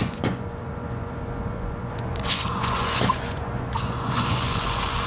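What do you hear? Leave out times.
Hamilton Beach blender motor burning out: a steady hum with crackling, several sharp pops and stretches of hissing from the sparking, failing motor.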